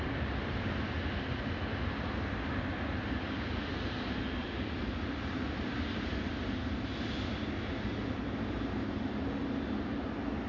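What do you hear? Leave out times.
Boeing 777F freighter's two GE90 turbofan engines running at taxi thrust as the aircraft rolls past close by: a steady, even jet rumble and hiss with a faint high tone.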